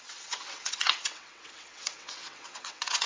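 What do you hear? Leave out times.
Glossy paper pages of a sticker album being turned and smoothed down by hand: irregular rustling and swishing of paper with a few sharp clicks.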